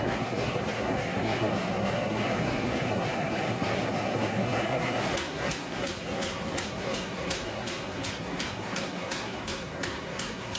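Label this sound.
power hammer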